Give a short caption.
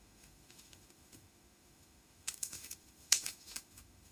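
Glossy slime being squished, stretched and folded by hand: sticky clicks, crackles and wet squelches in bursts, with quieter pauses between them.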